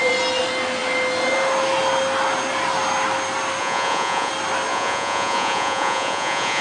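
Neabot P1 Pro pet-grooming vacuum running steadily as its brush head is drawn through a beagle's coat, sucking up loose hair. The rush of suction carries a constant motor whine, and a higher whistle drops out about one and a half seconds in.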